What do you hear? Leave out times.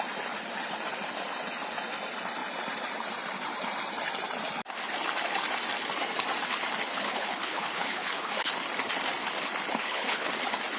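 Water gushing from an inflow pipe and splashing into a concrete trout pond, a steady rush of falling water.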